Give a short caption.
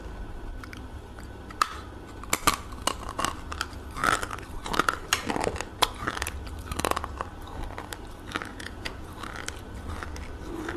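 A person biting and chewing brittle baked clay close to a clip-on microphone.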